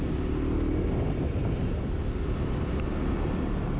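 Motor scooter engine running steadily under way, mixed with a continuous rush of wind and road noise.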